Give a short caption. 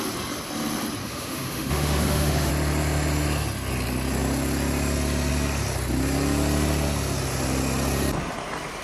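Quad bike engines running and revving.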